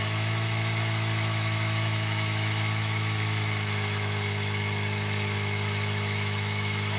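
Engine of a portable fire-sport pump running at a steady speed.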